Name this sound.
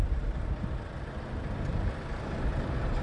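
wind noise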